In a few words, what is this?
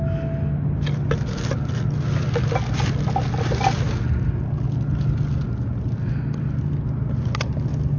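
plastic bag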